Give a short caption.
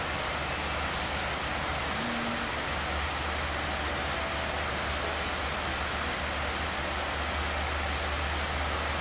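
Room air conditioner running: a steady low hum under an even hiss.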